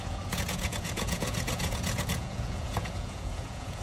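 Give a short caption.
Fresh ginger being grated on a stainless-steel box grater.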